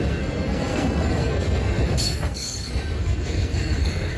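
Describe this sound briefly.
Double-stack intermodal freight train's loaded well cars rolling past close by: a steady heavy rumble and clatter of steel wheels on rail.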